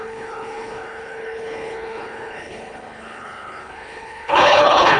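Steady motor hum from hydraulic baling machinery. About four and a half seconds in comes a loud hiss lasting just under a second.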